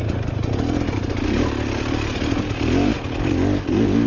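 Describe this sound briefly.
Off-road dirt bike engine being ridden hard, its revs rising and falling constantly as the throttle is worked through the trail, with a few brief knocks from the bike over rough ground.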